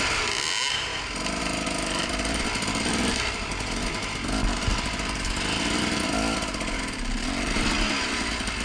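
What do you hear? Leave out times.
Husaberg TE 300 two-stroke enduro motorcycle engine running on a trail ride, the revs rising and falling again and again as the throttle is worked.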